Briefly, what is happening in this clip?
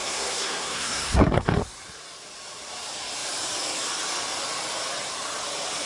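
Handheld hair dryer blowing steadily while hair is being blow-dried.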